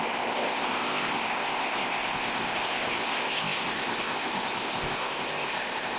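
Steady rushing of a river's running water.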